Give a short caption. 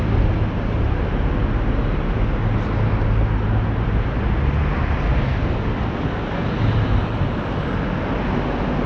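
City street traffic.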